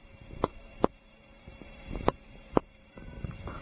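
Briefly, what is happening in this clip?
Water washing over a Miller table's green recovery surface during fine-gold cleanup, with a steady hum underneath.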